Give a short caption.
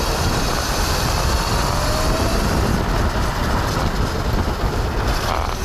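Electric racing kart at speed: loud wind and tyre rumble on the track, with a faint whine from the electric drive that rises in pitch several times as the kart accelerates out of corners.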